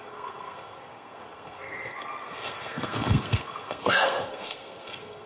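A disc golf tee shot: a few sharp knocks and thumps about three seconds in, as the throwing steps and release land, then a short sharp rushing sound about a second later.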